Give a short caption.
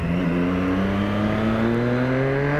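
Sport motorcycle engine accelerating through the gears.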